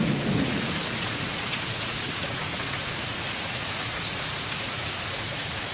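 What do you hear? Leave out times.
Sleet falling in a steady hiss.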